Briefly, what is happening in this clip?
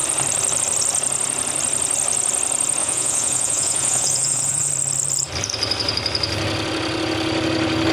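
Milling machine with a half-inch roughing end mill, hand-fed, cutting a metal plate: a steady cutting noise with a high whine.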